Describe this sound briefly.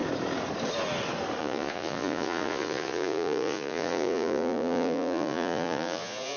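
Motocross dirt bike engine revving hard on freestyle jumps, its pitch swooping up and down in quick throttle blips.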